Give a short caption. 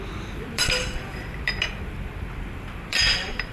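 Stick arc welding on a Komatsu D85SS bulldozer track frame.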